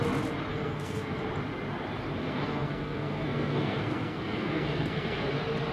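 Boeing 777-300ER's GE90-115B turbofan engines running at approach power as the airliner passes on final approach with gear down: a steady jet noise with a low hum under it.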